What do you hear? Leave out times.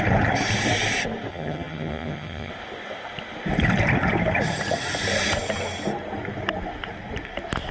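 A scuba diver breathing underwater through the breathing apparatus.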